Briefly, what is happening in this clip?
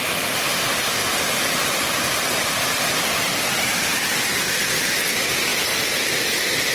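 Steady rushing of a waterfall cascading over rocks, an even hiss with no breaks.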